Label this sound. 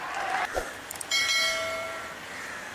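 metal ring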